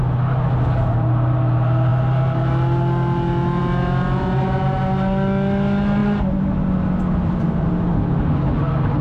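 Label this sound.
race car engine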